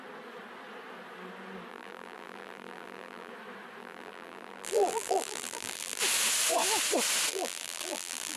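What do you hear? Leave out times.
A colony of giant honeybees humming steadily at their hanging comb.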